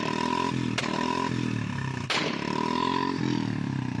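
Royal Enfield Bullet single-cylinder engine held at high revs while the kill switch is flicked off and on, firing three loud exhaust backfire bangs, the last the loudest. The revs sag and pick up between the bangs as the ignition is cut and restored, and unburnt fuel ignites in the exhaust.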